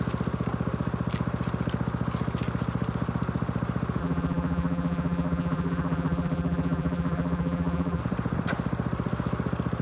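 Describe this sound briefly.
The small gasoline engine of a high banker's water pump running steadily, with water flowing through the sluice.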